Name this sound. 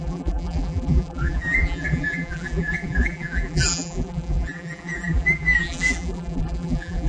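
bird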